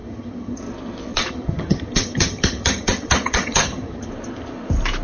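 A quick run of about ten sharp clicks, roughly four a second, as a bottle's cap and the small insert inside it are worked open before pouring.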